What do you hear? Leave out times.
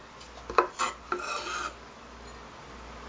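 Chef's knife cutting a carrot into thin matchsticks on a wooden cutting board.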